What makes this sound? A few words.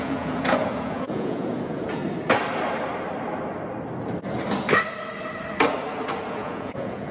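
skateboard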